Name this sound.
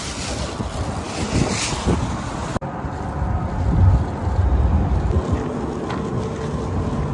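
pickup truck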